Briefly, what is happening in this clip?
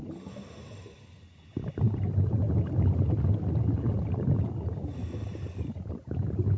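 A scuba diver breathing through a regulator close to the microphone.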